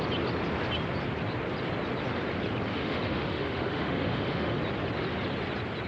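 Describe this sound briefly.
A vast flock of red-billed quelea.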